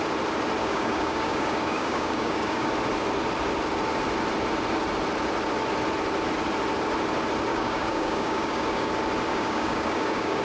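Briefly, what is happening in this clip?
Passenger train running: a steady rumble with a steady whining hum over it.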